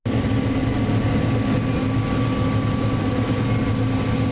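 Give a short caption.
John Deere C670 combine harvester working through rapeseed, heard from inside its cab.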